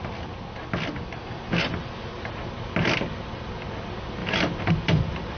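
A wrench working on the bolts of a pop-up camper's crank assembly: a handful of separate metal clanks and scrapes, coming closer together near the end, the loudest about five seconds in.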